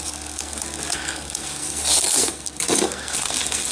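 Kitchen knife working at a plastic-wrapped cardboard box: scattered clicks and scrapes, then a short rasp of blade and crinkling plastic about two seconds in.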